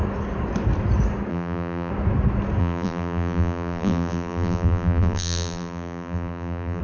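Spring-loaded nail nippers cutting a thick, fungus-infected toenail: faint crunching clicks, then a sharp click about four seconds in and a louder snap about five and a half seconds in as a piece of nail breaks off. A faint steady hum underneath.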